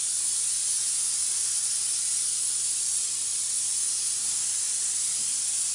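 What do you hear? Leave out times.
Paint spray gun spraying soundproofing paint onto a wall.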